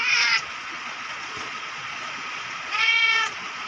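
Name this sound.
cat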